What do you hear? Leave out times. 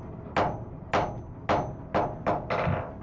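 Hand hammer forging a hot steel bar on an anvil.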